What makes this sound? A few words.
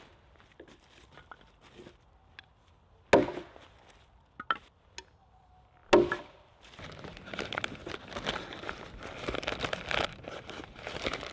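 hatchet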